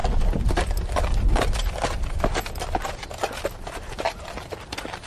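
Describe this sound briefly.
Hooves of several walking horses clopping on stony, gravelly ground: many irregular, overlapping steps, over a steady low rumble.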